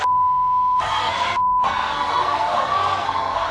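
A television censor bleep, one steady beep of about three quarters of a second and then a short second one, replacing what was said. Around it a studio crowd shouts and calls out.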